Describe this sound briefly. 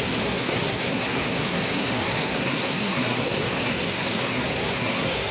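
A waterfall's white water pouring and cascading down a rock slope close by, a steady, loud rush.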